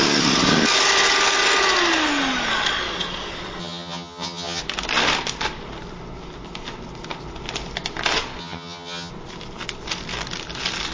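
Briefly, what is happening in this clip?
Electric hand mixer running steadily, its wire beaters whipping cream in a stainless steel bowl to stiff peaks.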